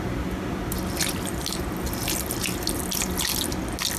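Vinegar being poured onto raw goat meat pieces in a stainless steel bowl: faint, scattered wet splashes and drips that begin about a second in.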